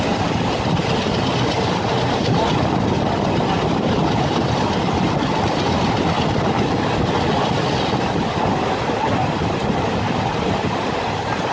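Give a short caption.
Passenger train coach running along the track at speed, heard from an open window: a steady noise of wheels on rails and the moving coach, with no pauses.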